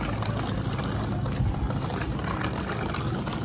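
A small motorbike engine running steadily, a low even hum.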